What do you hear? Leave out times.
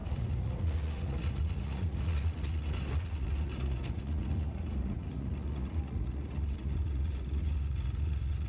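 Scania N230UD OmniCity double-deck bus's five-cylinder diesel engine running steadily as the bus drives along, heard from inside the passenger saloon, with a low growl.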